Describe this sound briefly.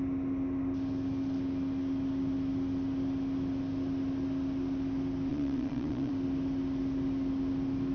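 Loud, steady mechanical hum of a container ship's machinery, one constant tone over a noisy rumble.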